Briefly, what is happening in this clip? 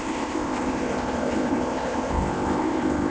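A boat engine running steadily aboard a bagang lift-net fishing boat.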